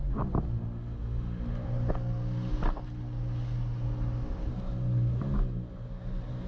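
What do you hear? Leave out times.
Jet ski engine running at speed, a steady hum under heavy low wind rumble.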